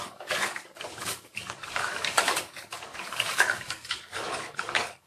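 Spatula stirring crab pieces through thick simmering curry in a wok: a string of irregular scrapes, knocks of shell on the pan and wet sloshing.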